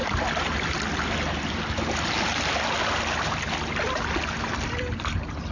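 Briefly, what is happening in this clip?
Shallow seawater splashing and trickling as two dogs wade through it.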